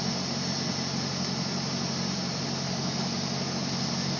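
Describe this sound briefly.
Light plane's piston engine and propeller running steadily in cruise, heard from inside the cockpit as a loud, unchanging low drone.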